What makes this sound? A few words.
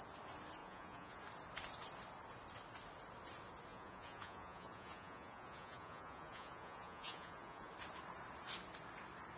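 insects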